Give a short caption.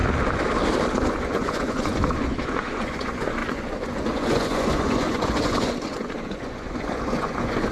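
Wind rushing over the microphone and rolling rumble from a mountain bike moving fast along a trail.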